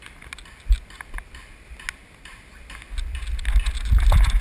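Wind buffeting the microphone: a low rumble that swells from about two and a half seconds in and grows louder toward the end, with a few faint taps before it.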